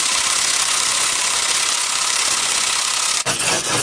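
A steady, even hiss, then from about three and a half seconds in, rasping back-and-forth strokes of a broadhead's steel edge in a roller sharpening guide scraping across a 2500-grit diamond sharpening stone, honing to raise a burr.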